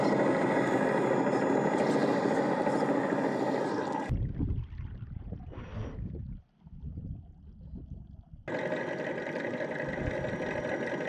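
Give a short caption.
Whine of radio-control electric motors: the Traxxas Spartan speed boat running on the water and the Traxxas TRX4 crawler driving at the shore.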